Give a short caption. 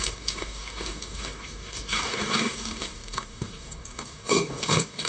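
Dishes and cutlery being washed by hand in a basin of water: scattered clinks and knocks, several sharp clatters, and short bouts of water sloshing.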